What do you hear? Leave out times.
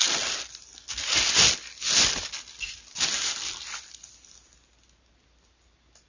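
Hand carving gouge cutting into a woodblock.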